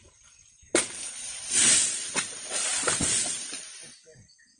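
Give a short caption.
Long-pole harvesting sickle cutting into an oil palm crown.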